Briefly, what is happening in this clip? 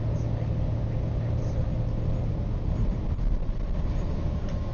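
Bus engine running steadily with road noise, heard from inside the moving bus: a constant low drone with a fainter whine above it.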